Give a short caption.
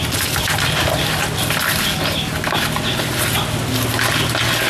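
Food being handled in a plastic bowl: a few separate sharp taps as chopped herbs and vegetables drop onto a whole fish.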